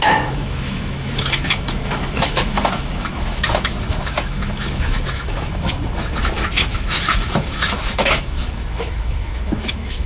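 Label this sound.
hand tools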